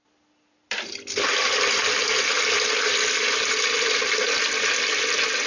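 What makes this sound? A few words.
water pump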